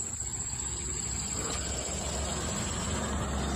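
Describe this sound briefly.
Insects singing in a steady high-pitched trill.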